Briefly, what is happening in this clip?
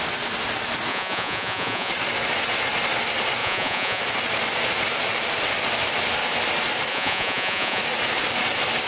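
Chevalier 2040MV vertical machining center running: a steady hiss with a low hum underneath.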